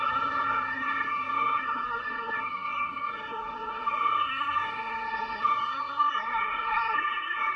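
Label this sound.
siren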